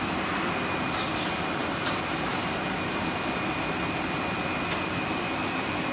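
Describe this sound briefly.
Steady hum of rigid box making machinery and the factory floor, with a constant high whine and several short sharp clicks from the machine's mechanisms.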